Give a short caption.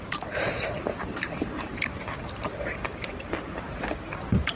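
Close-miked chewing and mouth sounds of someone eating rice and side dishes by hand.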